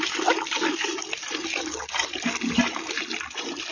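Streams of milk squirting into a metal bucket as a cow is milked by hand, splashing into the frothy milk already in the pail.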